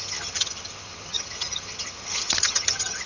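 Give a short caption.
Scissors snipping through a paper template: faint, irregular snips and paper rustling.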